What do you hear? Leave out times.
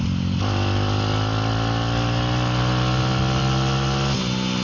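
Motorcycle engine pulling under acceleration.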